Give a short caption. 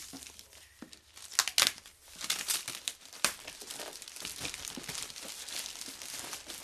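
Clear plastic wrap crinkling and rustling as it is pulled and worked off by hand, with a few sharp crackles.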